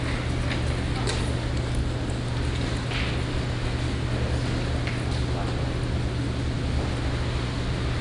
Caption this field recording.
At the university, Bicycle sound, Footsteps, Bell sound